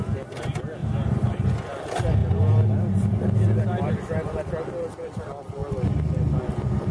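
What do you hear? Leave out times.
Engine of a lifted Jeep Grand Cherokee on oversized mud tyres, revved in four bursts with short lulls between, as the truck works over a crushed car.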